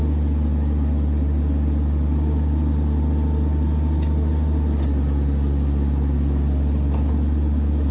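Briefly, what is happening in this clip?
New Holland LS150 skid steer loader's diesel engine running steadily at working speed as the machine drives and turns.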